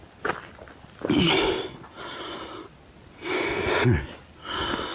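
A person breathing heavily, about four breaths in and out, from the effort of hiking over a rocky slope. One breath ends in a short voiced grunt a little after four seconds in.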